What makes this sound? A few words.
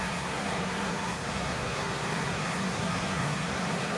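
standby generator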